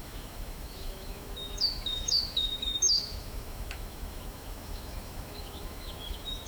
Sound effects > Animals
250427-16h04 Gergueil - Great Tit singing
Subject : A Bird Date YMD : 2025 04 27 16h04 Location : Gergueil France. Hardware : Zoom H5 stock XY capsule. Weather : Processing : Trimmed and Normalized in Audacity.
2025, msange, Outdoor, Spring, Zoom, April, Great, tit, Ambience, Village, bird, XY, Gergueil, Rural, H5